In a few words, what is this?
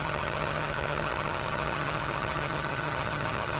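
tractor engine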